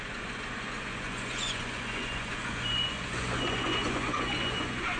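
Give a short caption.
Komatsu PC58UU mini excavator's diesel engine running steadily while the machine travels on its tracks.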